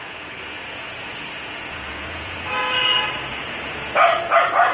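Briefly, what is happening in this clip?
Vehicle horns honking.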